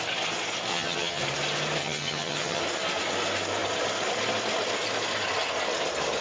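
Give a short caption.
Engine hoist with a Nissan VQ V6 hanging from its chain, rolled over pavement: a steady, gritty metallic rattle from the casters and chain.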